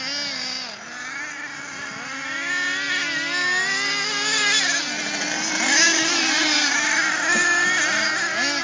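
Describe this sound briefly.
Small nitro (glow-fuel) engines of two RC monster trucks, an HPI Savage X and an Ansmann Virus, racing: a high buzzing whine that revs up and falls back again and again as they accelerate and slow, the two engines' pitches sometimes overlapping.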